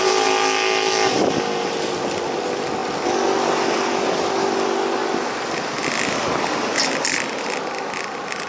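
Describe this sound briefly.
Street traffic heard from a moving bicycle.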